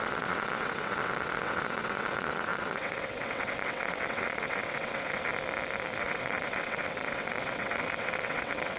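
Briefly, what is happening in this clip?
TIG welding arc on a steel cooler box, hissing steadily as filler rod is fed in by hand. The hiss changes abruptly several times between stretches of welding.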